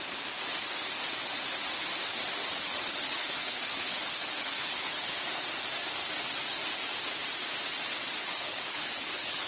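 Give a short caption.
Waterfall pouring over rock into a plunge pool: a steady, loud rush of falling water that never lets up.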